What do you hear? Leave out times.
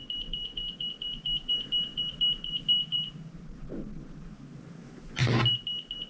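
Handheld KKmoon EMF meter sounding its alarm: runs of rapid high-pitched beeps that come and go as the electric-field reading climbs past its threshold.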